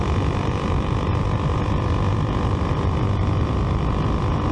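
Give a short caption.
Champ kart engine running hard at racing speed, heard onboard from the kart's roll cage.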